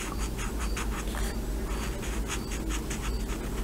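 AspireColor alcohol marker scratching on a colouring-book page in many quick, short strokes as a small section of a mandala is filled in; faint.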